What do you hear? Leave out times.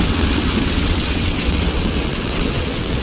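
Freight train of autorack cars rolling past.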